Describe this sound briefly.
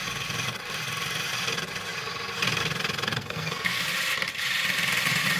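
Wood lathe running while a hand-held turning tool scrapes and hollows the inside of a spinning segmented wooden vessel: a steady rasping cut over the lathe's low motor hum. The cutting stops briefly several times.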